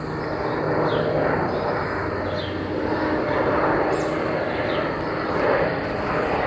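Airplane engine droning steadily, with a few short bird chirps over it.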